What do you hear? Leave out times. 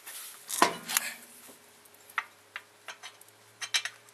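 Lug nuts being threaded onto the wheel studs of a rear alloy wheel and spun on with a ratchet and socket: scattered metal clicks and clinks.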